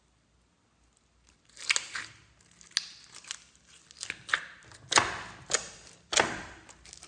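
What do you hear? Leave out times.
Hands squishing and kneading a big mass of slime mixed with sprinkles, beads and glitter in a glass bowl: sticky squelches and crackling pops in irregular bursts.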